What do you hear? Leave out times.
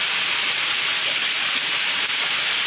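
Steady, even hiss of falling water, like rain.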